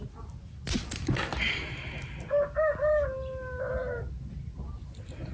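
Two sharp cracks about half a second in as a piece of dried mud wasp nest is broken by hand, followed by a rooster crowing once for about a second and a half, fainter than the cracks.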